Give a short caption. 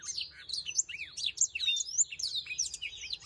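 Black-throated canary singing: a long, unbroken run of fast, high twittering chirps and trills.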